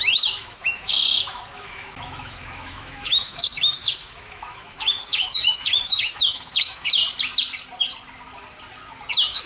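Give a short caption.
Sanger (a small seedeater finch kept as a songbird) singing.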